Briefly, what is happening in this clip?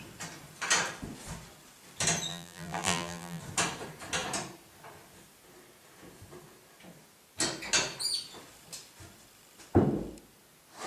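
Hand-cranked scissor jacks lifting or lowering the casters of a wooden worktable, giving irregular creaks and knocks.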